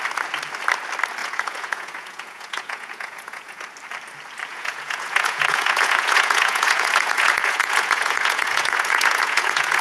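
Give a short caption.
Crowd applauding with many hands clapping.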